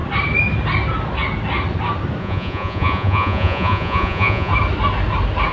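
Domestic fowl calling in a run of short, repeated calls that come faster, about two to three a second, in the second half.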